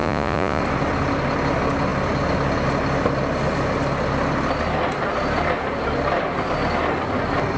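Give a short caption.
Tow truck's engine running steadily while the wrecker's hydraulic controls are worked.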